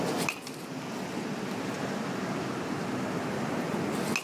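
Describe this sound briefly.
Baseball bat hitting pitched balls.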